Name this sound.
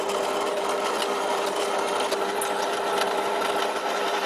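drill press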